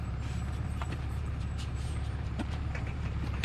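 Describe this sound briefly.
Diesel truck engine idling steadily.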